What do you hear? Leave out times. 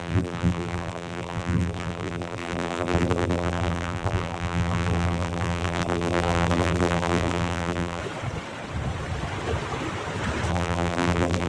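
Small sea waves washing and splashing against shoreline rocks.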